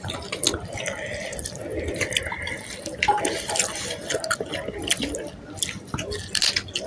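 Fingers mixing rice with dal on a plate, making small wet, sticky clicks and squishes, along with chewing. A louder cluster of clicks comes near the end.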